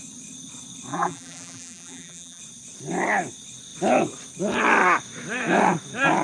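A man in a trance growling and roaring like a tiger: short roars that rise and fall in pitch, faint at first, then coming in quick succession from about three seconds in. Those around him take it for possession by a tiger spirit.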